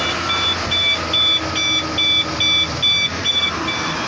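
A Howo dump truck's warning beeper sounding a regular two-tone beep about two and a half times a second while the tipper body is raised, over the steady hum of the diesel engine driving the PTO hydraulic pump.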